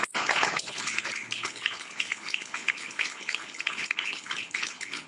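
An audience applauding: a burst of dense clapping starts just after the speech ends, then thins into scattered, separate hand claps.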